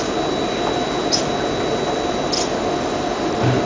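Small hobby servo motors of a robot arm: a faint steady high whine with four brief high-pitched chirps, about one every 1.25 seconds, as the arm steps between commanded positions.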